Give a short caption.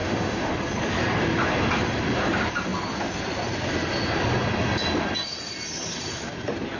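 Loaded covered hopper cars of a grain train rolling past at close range, their steel wheels rumbling steadily on the rails, with thin high-pitched wheel squeals coming and going.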